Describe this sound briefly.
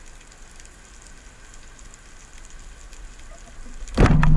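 Speargun shot underwater: a faint crackling water background.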